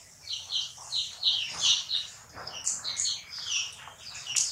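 Small birds chirping faintly, a quick run of short high chirps repeating several times a second.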